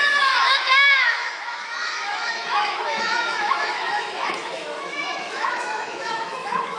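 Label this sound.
children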